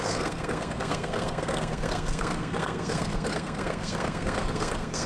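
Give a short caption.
Steady aircraft engine drone with a constant low hum and a fast, even beat, from a helicopter flying overhead mixed with a light aircraft's propeller engine running close by.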